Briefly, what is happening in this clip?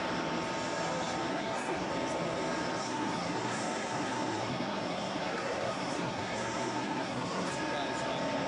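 Steady ice-arena background noise: a constant rush with a faint held hum tone, indistinct voices, and scattered brief high ticks and scrapes.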